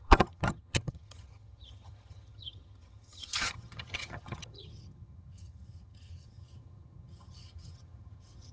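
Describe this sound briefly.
Handling sounds at a wooden table.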